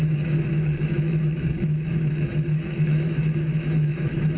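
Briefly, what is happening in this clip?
Steady drone and road rumble of a moving road vehicle, picked up by a camera mounted on it, holding one low pitch without change.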